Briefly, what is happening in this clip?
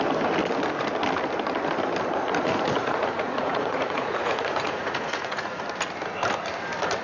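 Large-scale garden model freight train running along the layout, its wheels clicking and clattering over rail joints and switches.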